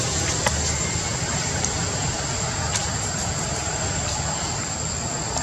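Steady outdoor ambience: a low, even rumble under a continuous high-pitched insect drone, with a few faint clicks.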